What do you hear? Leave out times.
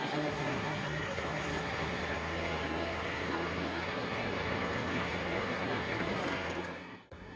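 Four-wheel drive's engine running steadily as it climbs a rough, rocky dirt track, with a constant low drone under road noise from the tyres on loose stone.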